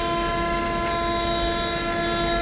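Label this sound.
train horn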